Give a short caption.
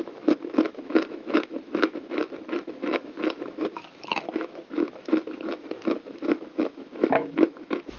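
Close-miked biting and chewing of crunchy chalk, a rapid run of crisp crunches.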